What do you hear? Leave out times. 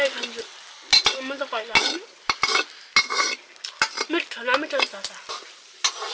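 A utensil stirring and scraping food frying in a pan, with frequent sharp scrapes and clicks over a steady sizzle.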